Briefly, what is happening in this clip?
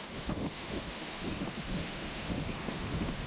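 Heavy downpour with gusty storm wind.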